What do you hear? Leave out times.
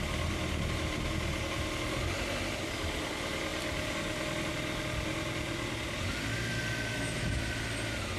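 Motorcycle engine running at low speed through slow traffic, with bumps from the tyres riding over the raised lane-divider markers.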